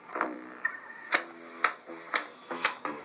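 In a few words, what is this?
smartphone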